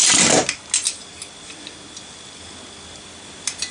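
A short laugh, then a few light clinks of metal diecast toy cars knocking together as a hand rummages in a plastic box and lifts one out: a couple of clicks just after the laugh and a small cluster near the end.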